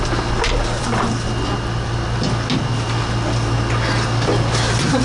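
Clothes hangers being handled on a wooden hanging rail: a few sharp clicks and knocks of hooks and hangers, over a steady low hum.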